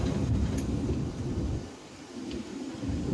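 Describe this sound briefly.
Low, rumbling run of a museum tram along its track.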